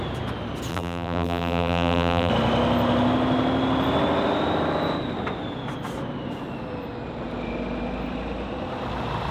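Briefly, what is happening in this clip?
Heavy truck's diesel engine revving hard under load, its pitch climbing and falling in two long surges.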